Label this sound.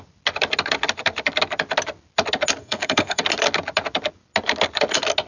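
keyboard typing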